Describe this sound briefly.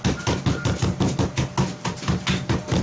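Bottom of a glass jar pounding Cremeo chocolate sandwich cookies sealed in a plastic bag on a table.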